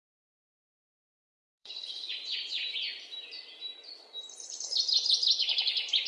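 Small birds chirping, a quick run of repeated falling notes with a short whistle among them, growing loudest near the end. It starts abruptly about two seconds in and cuts off sharply a little after six seconds.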